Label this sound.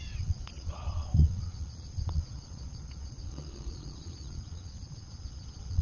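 hornbill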